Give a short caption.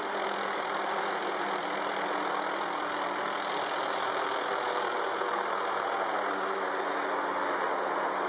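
Helicopter flying overhead: a loud, steady engine drone with a few low hum tones that drift slightly in pitch.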